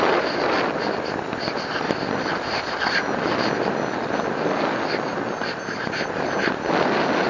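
Rushing airflow and wind buffeting the camera microphone of a paraglider in flight, swelling and easing in gusts.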